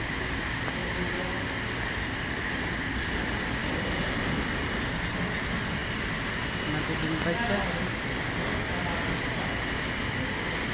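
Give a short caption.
Indoor ambience.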